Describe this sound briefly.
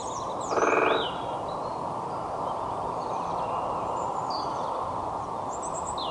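Great spotted woodpecker drumming on a tree trunk.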